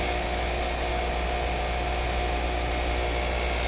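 Bench grinder motor running with a steady hum while a rubber-bonded Cratex abrasive wheel polishes the flat of a steel knife blade held against it.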